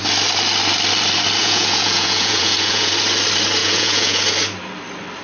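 Godrej Count Matic currency counting machine running as it feeds a stack of ten-rupee notes through and counts them. A steady rushing whir over a low motor hum starts just after the notes are set in and stops abruptly about four and a half seconds later, once the stack has run through.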